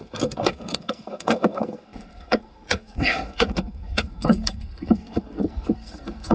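Irregular metallic clicks and knocks as a snowmobile's front arm suspension shock is worked loose and pulled out of its mounts by hand.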